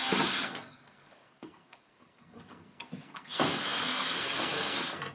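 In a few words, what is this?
cordless drill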